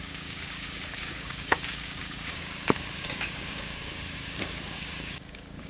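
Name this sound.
boiling pot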